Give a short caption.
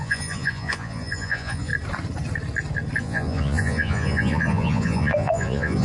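A herd of zebu cattle walking along a dirt road.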